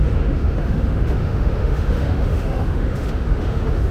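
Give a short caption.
Steady low rumble of wind buffeting the microphone, with faint, indistinct chatter of people in the background.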